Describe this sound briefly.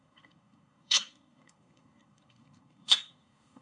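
Close-miked kissing sounds.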